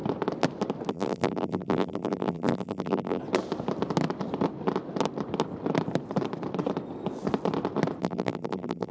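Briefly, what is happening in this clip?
Fireworks display: a dense, unbroken barrage of bangs from shells bursting in quick succession.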